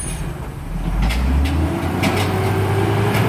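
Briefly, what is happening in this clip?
Natural-gas garbage truck's engine revving up and down again and again as the truck lifts and empties recycling bins, with several sharp noises in between.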